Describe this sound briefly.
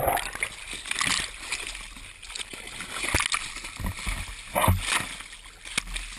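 Sea water splashing and gurgling around a kayak-side camera as it dips under the surface and comes back up.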